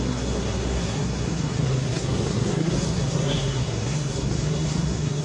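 Engine noise from a motor vehicle running steadily, a constant low hum under a broad hiss.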